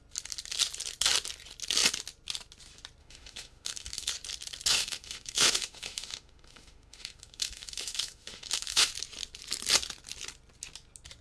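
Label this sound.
card pack wrapper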